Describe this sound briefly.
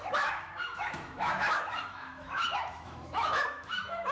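Dogs barking loudly, many short sharp barks in quick succession, some overlapping.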